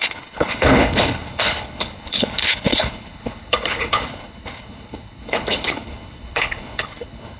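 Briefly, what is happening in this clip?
Cordless 12-volt driver running in short spells as it runs in the bolts of a throttle body on a supercharger.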